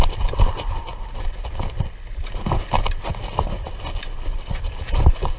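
Mountain bike riding over a rough dirt trail: a low rumble with irregular rattles and knocks as the bike jolts, and one heavier knock about five seconds in.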